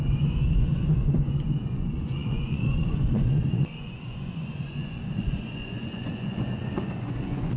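Motorized sofa on a Boosted electric-skateboard drive rolling over asphalt: a low wheel-and-road rumble with a steady high electric-motor whine. The rumble drops off about halfway through.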